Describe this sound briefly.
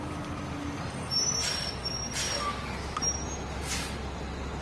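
Garbage truck idling steadily.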